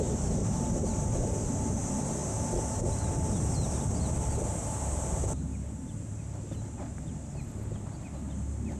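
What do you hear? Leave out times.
Wind noise on the microphone in an open field.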